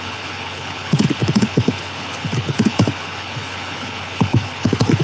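Typing on a computer keyboard in three short flurries of keystrokes with brief pauses between them.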